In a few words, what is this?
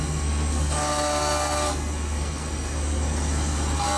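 CNC milling machine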